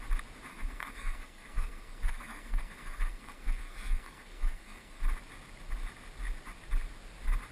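Walking footsteps, about two steps a second, each a dull thump with a light scuff.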